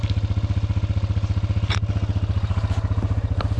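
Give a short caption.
Single-cylinder ATV engine running while riding.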